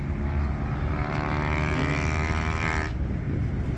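A supercar engine rumbling, then accelerating with a slightly rising note for about two seconds. The note cuts off abruptly about three seconds in, leaving the low rumble.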